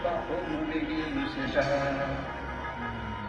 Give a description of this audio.
Cortèges de voitures pour soutenir un candidat aux municipales CILAOS